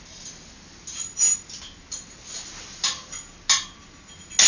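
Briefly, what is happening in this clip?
Light metallic clicks and clinks of steel tension wire and pliers against a steel fence post.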